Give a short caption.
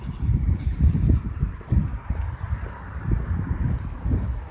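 Wind buffeting a phone's microphone outdoors, a low rumble that surges and drops in uneven gusts.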